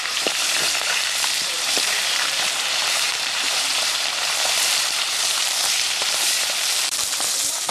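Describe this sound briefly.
Whole climbing perch frying in hot oil in a kadai, a steady sizzle, with scattered clicks and scrapes of a metal spatula turning the fish and lifting them out.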